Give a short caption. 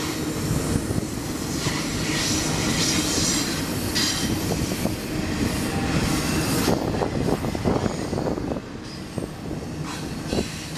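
Double-stack intermodal well cars of a freight train rolling past: a steady rumble of steel wheels on rail with rapid clicks over the rail joints, and now and then a high-pitched wheel squeal.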